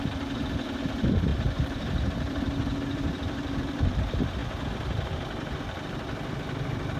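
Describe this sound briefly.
Scania G480 truck's straight-six diesel idling while its hooklift hydraulics work the hook arm.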